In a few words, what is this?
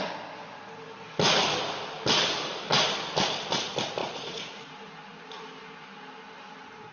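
barbell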